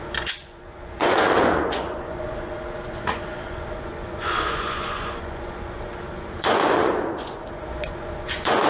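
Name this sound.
pistol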